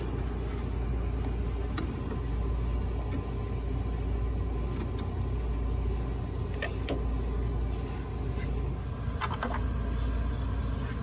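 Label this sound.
pliers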